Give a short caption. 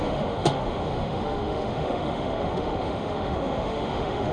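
Sea swell surging and washing over the rock ledge at the water's edge, a steady foamy rush of water that swells and eases.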